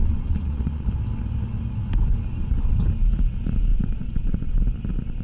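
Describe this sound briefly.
Underwater sound picked up through a GoPro's waterproof housing.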